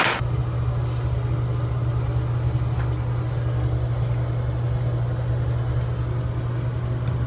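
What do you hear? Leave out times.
A steady low mechanical hum.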